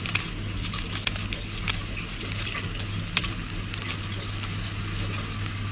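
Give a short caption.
Hot oil sizzling in a wok, with irregular sharp crackles and pops as pieces of dried red chilli fry in it.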